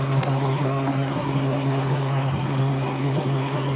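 Steady low ventilation hum with a fixed pitch, with one faint tap about half a second in.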